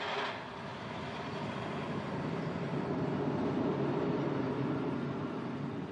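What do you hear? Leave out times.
Steel roller coaster train (The Big One) running along its track overhead.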